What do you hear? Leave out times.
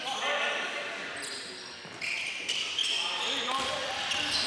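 Basketball bouncing on a hardwood gym floor during play, with players' voices calling out, all echoing in a large gym.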